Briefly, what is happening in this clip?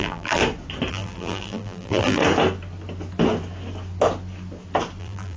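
Glue slime with borax activator being kneaded and squeezed by hand on a table.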